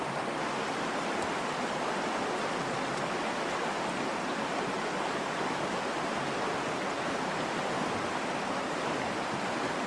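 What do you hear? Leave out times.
Shallow stream running over stones: a steady rush of flowing water.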